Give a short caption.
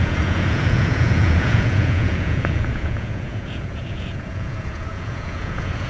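Wind rushing over the microphone on a moving Volta BCN Sport electric motorcycle, a deep rumbling noise that swells and eases several times as the speed changes.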